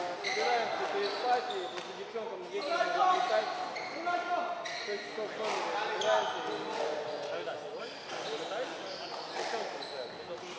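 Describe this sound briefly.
A squash ball being struck and hitting the court walls: an irregular series of sharp knocks, with voices talking in the background.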